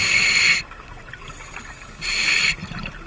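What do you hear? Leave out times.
Scuba diver breathing underwater through a regulator.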